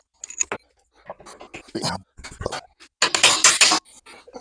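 Scattered clinks and knocks of steel bolts and hand tools being handled, with a louder burst of rattling about three seconds in.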